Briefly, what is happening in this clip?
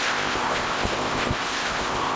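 Loud, steady wind noise buffeting the microphone on a motorcycle riding at high speed. No clear engine note stands out from the rush.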